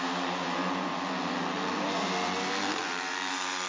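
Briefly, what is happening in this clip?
Drag-racing dirt bike engines running hard at high revs.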